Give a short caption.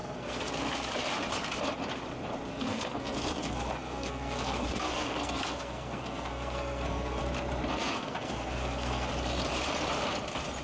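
Excavator demolishing a brick house: wood and masonry crack, splinter and crash down in irregular bursts over the steady running of the excavator's engine.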